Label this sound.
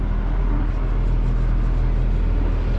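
vehicle engine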